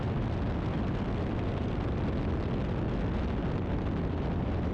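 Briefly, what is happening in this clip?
Steady, loud wind buffeting the microphone of a light aircraft in flight: an even rushing noise, heaviest in the low end.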